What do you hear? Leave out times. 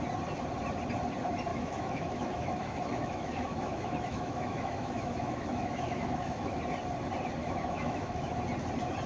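A dense flock of thousands of broiler chickens in a broiler house: a steady, unbroken din of many birds with countless short cheeps over it.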